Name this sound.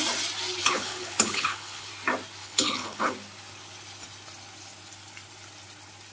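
sizzling curry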